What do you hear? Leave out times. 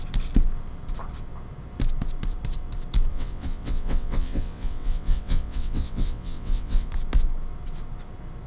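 Flat paintbrush dabbing and stroking acrylic paint onto paper, a long run of quick, irregular, scratchy strokes.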